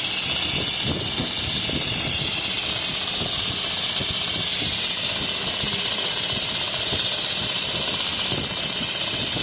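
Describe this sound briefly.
Richpeace computerized non-stop sewing machine running steadily as it stitches a quilted pattern, its needle mechanism chattering in a fast, even stream, with a steady high hiss over it.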